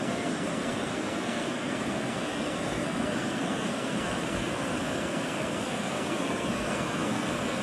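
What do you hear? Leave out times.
Steady rushing of a river in flood, its swollen, muddy water running fast.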